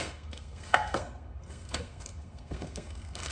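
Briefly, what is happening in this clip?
Handling of new kitchenware and its packaging: rustling with scattered knocks and light clinks.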